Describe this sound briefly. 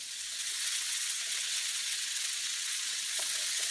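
Diced onion and bell peppers sizzling in oil in a frying pan on a gas stove, with a steady hiss.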